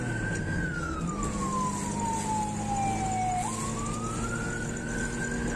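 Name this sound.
siren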